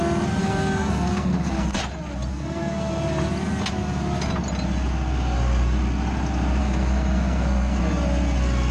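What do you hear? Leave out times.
Wacker Neuson 901s skid-steer loader's 50 kW diesel engine working under load, heard from inside the cab. A whine rises and falls in pitch as the machine pushes dirt, with a few sharp clunks.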